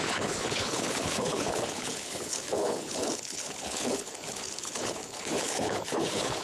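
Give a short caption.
Rustling and crunching handling noise, with many scattered clicks and a few brief voice-like sounds.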